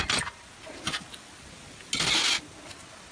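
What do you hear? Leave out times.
Irregular clicks, taps and short scraping rattles of a soldering iron and small parts being handled on a workbench.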